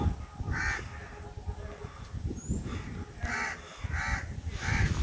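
A crow cawing: one caw about half a second in, then three caws in quick succession near the end, over a low, uneven rumble.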